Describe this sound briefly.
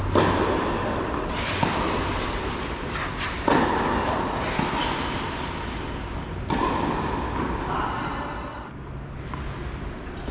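Tennis ball struck by rackets during a rally and a serve on an indoor clay court.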